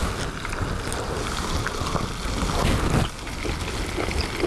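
Wind buffeting the clip-on microphone, a rough low rumble that gusts hardest at the start and again about three seconds in.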